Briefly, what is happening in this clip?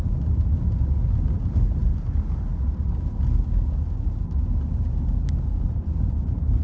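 Steady low rumble of a car's road and engine noise heard from inside the cabin while driving at low speed, with a thin, faint steady tone above it.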